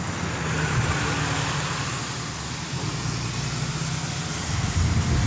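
A road vehicle driving by: a low, steady engine hum under a hiss of tyre noise, growing a little louder near the end.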